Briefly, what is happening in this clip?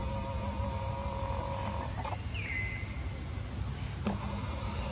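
Forest insects droning steadily at a high pitch.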